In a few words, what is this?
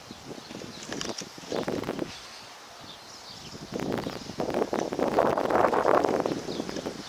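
wind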